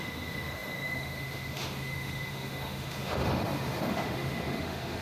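Subway train standing at the platform, humming steadily with a thin high whine; about three seconds in, the car's sliding doors open with a loud rush.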